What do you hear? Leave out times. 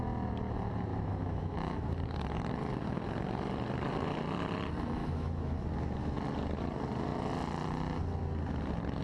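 Racing ride-on lawn mower's engine heard close up from on board, running hard, its pitch rising and falling several times as it speeds up and eases off.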